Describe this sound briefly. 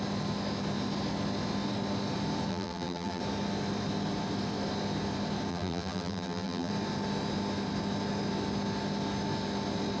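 Hot-food vending machine running its heating cycle: a steady mechanical hum and whir.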